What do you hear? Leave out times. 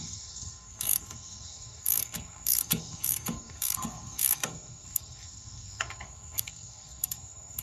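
Hand ratchet wrench with a socket clicking as a bolt is turned into the tractor's rear housing. The clicks come in quick back-and-forth strokes, in short runs separated by pauses.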